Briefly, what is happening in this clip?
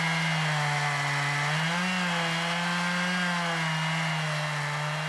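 Stihl MS461 two-stroke chainsaw running at full throttle under load, ripping lengthwise through a log in a Granberg Alaskan chainsaw mill.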